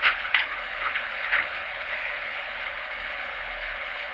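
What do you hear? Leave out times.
A few light metallic clicks from a flat-blade screwdriver working a slotted screw in a clay pigeon trap arm.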